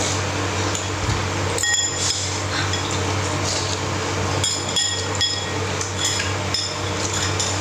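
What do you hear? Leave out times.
Metal spoons and forks clinking and scraping against a ceramic bowl of noodle soup during eating, in many short, irregular clicks over a steady low hum.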